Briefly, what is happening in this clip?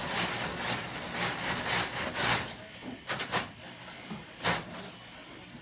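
Clog-making copying machine cutting a wooden shoe blank: a dense rasping of cutters biting into wet wood over a steady motor hum.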